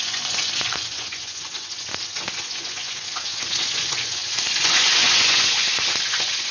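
Yellowfin tuna pieces sizzling in hot oil in a wok, with light clicks of metal tongs on the pan as the pieces are turned. The sizzle swells louder about four seconds in.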